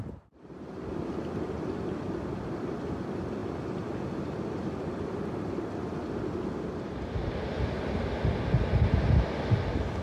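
Wind blowing over the microphone: a steady rushing, with low buffeting gusts getting stronger in the last couple of seconds.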